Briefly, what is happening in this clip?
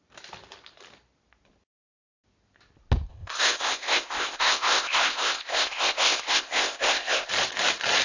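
A plastic model kit being handled: a cardboard box and bagged plastic runners rustling and crinkling.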